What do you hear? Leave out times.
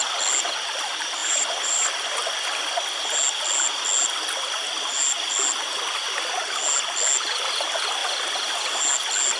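Water rushing steadily out of a drainage pipe in a strong flow. High chirps in short groups of two to four repeat over it.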